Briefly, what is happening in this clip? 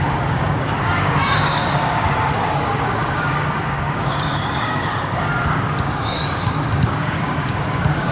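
A volleyball rally in a large hall: sharp hits of the ball and short squeaks of court shoes over a steady din of voices from spectators and neighbouring courts.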